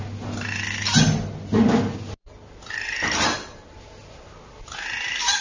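Drongo calling: a run of harsh calls, three longer ones about two seconds apart, each swelling to a sharp, loud end. The recording drops out briefly between the second and third.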